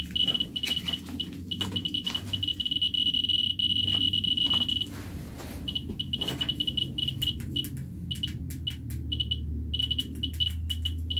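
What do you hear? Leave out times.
Ludlum Model 3 Geiger counter clicking very fast beside uranium ore, its clicks running together into a steady high chirping.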